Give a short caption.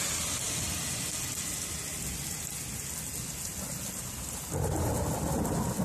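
Steady rain falling on pavement, with thunder rumbling.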